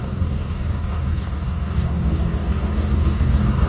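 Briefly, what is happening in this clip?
Cammed 383 small-block Chevy V8 running on Holley Sniper throttle-body fuel injection, idling steadily.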